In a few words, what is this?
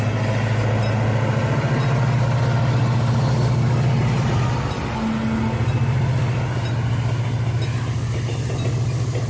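freight train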